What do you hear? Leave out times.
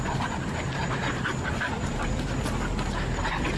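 Dogs panting as an Australian Shepherd puppy and a small tan dog play-wrestle, with scattered short scuffling sounds throughout.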